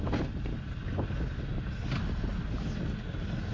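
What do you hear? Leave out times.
Boat's outboard motor running.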